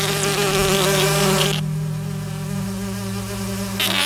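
An insect-like buzz, wavering slightly in pitch, over a low steady drone. The buzz drops away about two seconds in and comes back near the end.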